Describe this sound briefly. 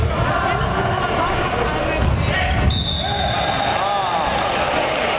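Live basketball play on a hardwood court: the ball bouncing, sneakers squeaking on the floor, and players and spectators calling out, all echoing in a large hall.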